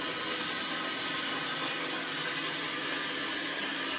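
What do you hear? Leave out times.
Singer sewing machine running steadily as it stitches cloth, a constant motor hum.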